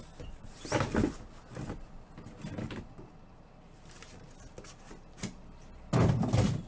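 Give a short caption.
Handling noises.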